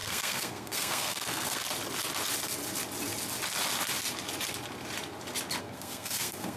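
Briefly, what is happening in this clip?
Rustling and crinkling of a clear plastic wrapper and a nylon carry bag as a tripod is pulled out and handled, in irregular bursts.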